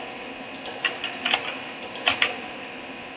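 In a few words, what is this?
computer keyboard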